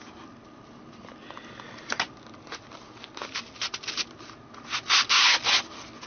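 Packaging being handled and rubbed while the signed plaque is unwrapped: scattered small clicks, a sharp tap about two seconds in, and a louder sliding rub lasting about a second later on.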